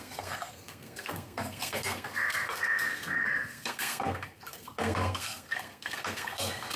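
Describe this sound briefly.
Metal spoon stirring a liquid custard mixture in a stainless steel saucepan, clinking and scraping against the pan's sides and bottom.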